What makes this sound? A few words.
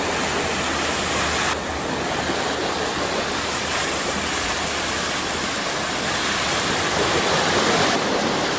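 waves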